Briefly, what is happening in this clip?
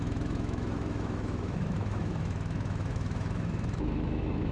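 Snowdog motorized snow sled's small engine running steadily under way, with a quick, even firing beat.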